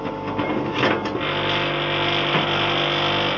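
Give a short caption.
Small bench grinder running with a steady motor hum while a rusty square nail is held against the spinning wheel, giving a few short knocks and scrapes.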